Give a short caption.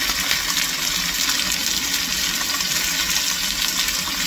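Pork steak, mushrooms, onions and peppers sizzling steadily on a coal shovel held in a steam locomotive's firebox, over the hiss of the coal fire.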